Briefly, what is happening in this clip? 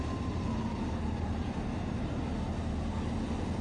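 Steady low rumble of a large container ship passing close by.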